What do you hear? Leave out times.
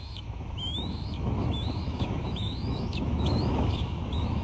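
Bald eagles calling.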